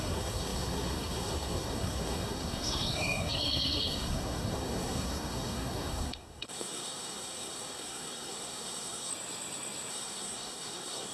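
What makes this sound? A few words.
bird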